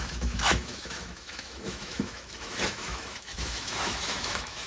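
Plastic protective sheeting over a new bathtub rustling and crinkling as it is pulled back, in several separate swishes.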